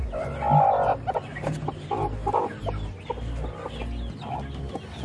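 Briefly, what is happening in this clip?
Broody desi (native Indian) hens clucking.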